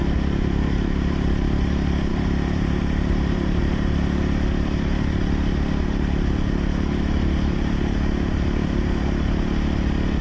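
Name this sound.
motorcycle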